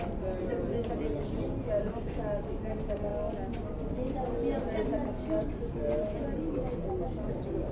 Charleroi, Belgium - Charleroi station
Walking in the Charleroi train station, and after in the Tramway station. Quite the same sounds as Flavien Gillié who was at the same place a year ago.
11 August